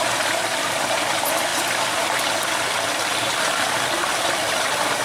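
Steady, even hiss of running water, with no distinct splashes.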